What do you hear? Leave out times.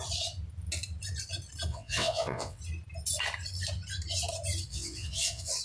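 Ivy gourds being cut by hand with a small knife: irregular light clicks and taps of the blade and vegetables, with a low steady hum underneath.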